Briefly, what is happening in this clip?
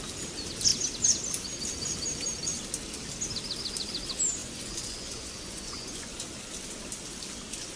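Steady rain falling.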